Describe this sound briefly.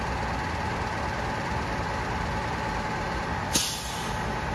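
Heavy diesel vacuum truck running steadily with its hydraulic boom being raised and swung out, with a steady hum carrying a few fixed tones.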